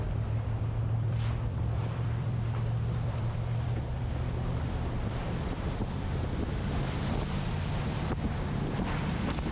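A jet boat's engine running steadily with a low hum, under rushing, splashing whitewater and wind buffeting the microphone as the boat runs a rapid. Splashes of spray hit near the end.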